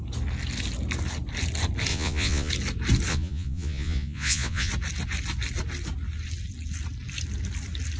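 A bead-filled squishy stress ball (NeeDoh-type) squeezed and kneaded in the hand, giving faint, quick crackling and rubbing noises that stop shortly before the end. There is one low thump a little past two and a half seconds in.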